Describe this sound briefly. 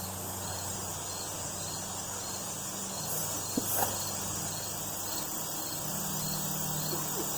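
Steady outdoor chorus of crickets and insects over a low steady hum.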